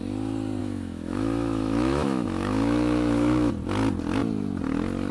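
Honda CRF150L dirt bike bored up to 266cc, its single-cylinder four-stroke engine revving up and dropping back several times under hard throttle while ridden uphill on dirt. A few sharp knocks about three and a half seconds in.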